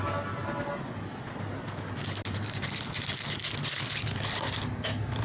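Thin clear plastic bag crinkling as it is handled, in a flurry of crackles through the middle of the stretch, with a couple of sharp clicks near the end.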